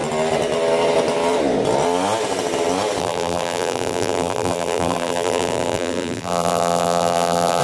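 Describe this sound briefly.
Oxford 22-inch two-stroke petrol chainsaw.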